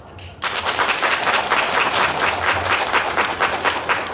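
Audience applauding, breaking out suddenly about half a second in and going on as dense, steady clapping.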